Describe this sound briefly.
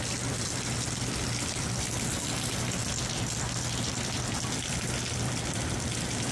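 Moderate rain falling steadily in a storm, a dense patter of drops hitting and dripping on surfaces, with a steady low hum underneath.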